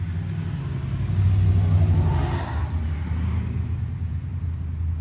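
A vehicle engine running steadily, with a low hum that swells louder for about a second and a half around one and a half seconds in.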